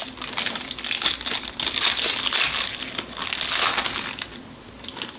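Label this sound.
foil wrapper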